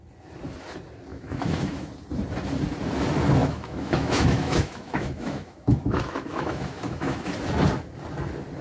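Cardboard produce box and its contents being rummaged through: irregular rustling and scraping, with a sharp knock about five and a half seconds in.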